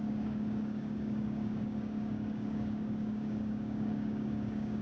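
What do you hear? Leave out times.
Boeing 787-9 cabin noise during the climb after takeoff, heard inside the cabin over the wing: the Rolls-Royce Trent 1000 turbofans give a steady low hum under an even rush of airflow noise.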